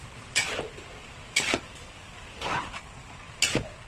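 Kitchen utensils knocking and scraping during food preparation: four short knocks about a second apart, with a smaller one near the end.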